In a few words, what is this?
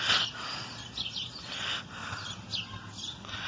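breathing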